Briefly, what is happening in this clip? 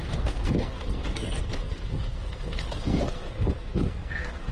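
Wind buffeting the microphone and tyres rumbling over a rough gravel road while riding a gravel bike, with frequent sharp clicks and knocks of the bike rattling over stones.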